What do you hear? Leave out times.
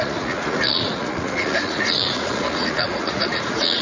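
Indistinct voices from a council session over a dense, steady background noise.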